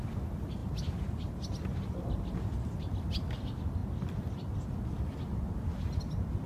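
Birds chirping: many short, high chirps scattered throughout, over a steady low rumble.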